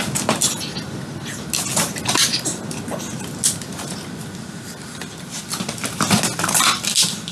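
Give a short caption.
Scattered clicks, taps and short rustles of hands handling wiring and parts on a small quad bike.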